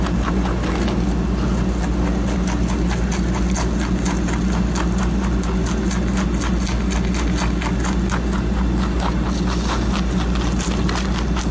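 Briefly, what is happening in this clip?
Holland lop rabbit chewing fresh parsley: a steady run of quick, crisp crunching clicks.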